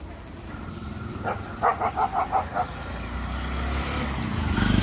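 A three-wheeled auto-rickshaw drives past close, its engine growing to its loudest near the end. About one and a half seconds in comes a rapid string of about six short horn beeps.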